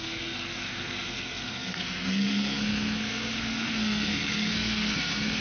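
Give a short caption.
Large Claas Xerion tractor's diesel engine running steadily under load as it pulls a slurry tank and soil injector through the field.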